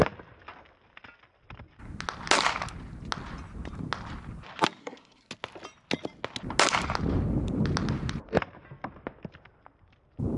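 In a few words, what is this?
pistol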